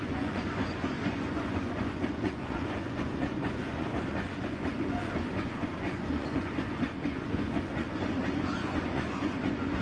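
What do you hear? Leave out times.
BCCW covered hopper cement wagons of a freight train rolling past, their steel wheels clattering over the rail in a steady clickety-clack that grows slightly louder.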